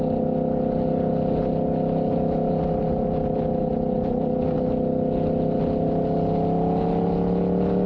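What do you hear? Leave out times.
Motorcycle engine running steadily at cruising speed while riding.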